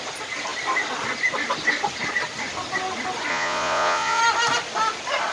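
A flock of young Gilan chickens clucking and calling in short notes. Near the end a young cockerel gives a crow, a held call of about a second and a half, after a shorter call just before it.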